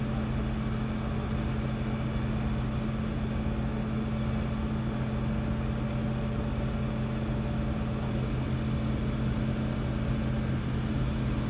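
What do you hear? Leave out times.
Fire engine's diesel engine running steadily to drive its water pump while hoses are charged: a constant low drone with a steady hum.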